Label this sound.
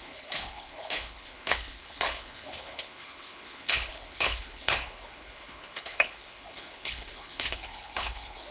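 hammer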